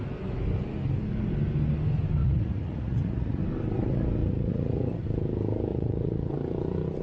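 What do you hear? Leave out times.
City street traffic: motorbike and car engines running and passing close by, a low rumble that swells and fades as vehicles move.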